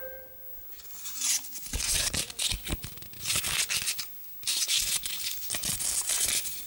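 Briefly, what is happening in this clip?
Paper banknotes rustling faintly in a string of short crinkles as they are handled and pushed into a jeans pocket.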